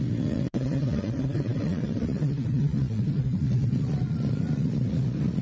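Several motorcycle engines running and revving together as riders on palm-fruit-laden bikes set off up a slope. The sound cuts out for an instant about half a second in.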